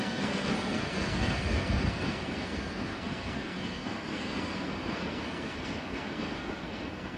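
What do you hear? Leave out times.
The last empty coal hopper cars of a Union Pacific freight train rolling past on steel wheels and rails, the sound fading steadily as the train pulls away.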